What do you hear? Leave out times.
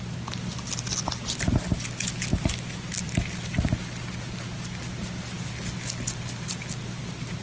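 A rabbit chewing a leafy green vegetable.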